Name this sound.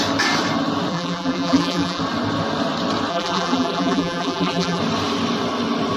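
machine noise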